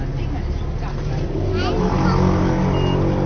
Omnibus, Montevideo, Uruguay - noticias sobre el terremotio de japon
While the bus is going downtown the radio is playing the news